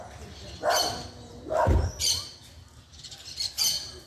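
A dog barking: several separate barks, roughly a second apart, some of them sharp and high-pitched.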